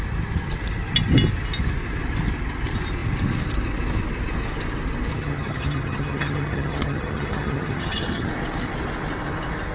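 Steady low rumble of wind and handling noise on a phone microphone, with scattered light clicks and crunches, the loudest about a second in and again near the end, as someone walks over debris.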